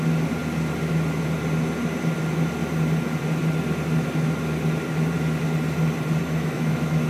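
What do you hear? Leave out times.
Steady low drone of an ATR 42's twin turboprop engines and propellers, heard from inside the cockpit on the landing approach. A faint, thin, steady high tone sits over the drone.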